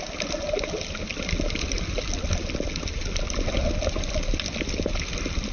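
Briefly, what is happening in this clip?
Muffled underwater sound of water moving around a submerged action camera: a low rumble and sloshing, with faint scattered clicks and crackles throughout and a few louder bumps.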